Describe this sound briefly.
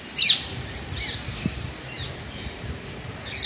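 Parakeets calling.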